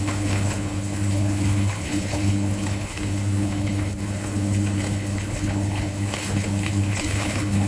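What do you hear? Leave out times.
A steady low electrical hum from an appliance, with light crackling and hiss over it.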